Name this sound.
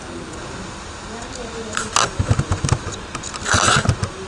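keyboard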